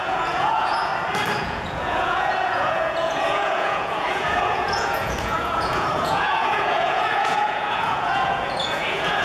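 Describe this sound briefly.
Volleyball rally in a large gym: the ball struck in passes, sets and spikes with sharp smacks that echo through the hall, under players' shouts and calls.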